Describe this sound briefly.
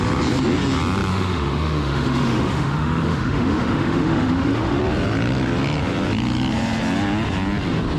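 Motocross bike engines revving hard as a pack of dirt bikes pulls away together, the nearest engine's pitch climbing and dropping over and over as it accelerates.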